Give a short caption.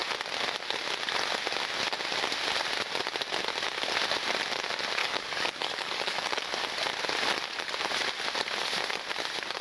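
Steady rain falling, a dense hiss of many drops hitting.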